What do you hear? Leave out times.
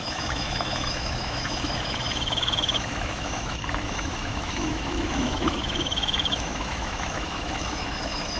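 Steady rush of a small woodland stream.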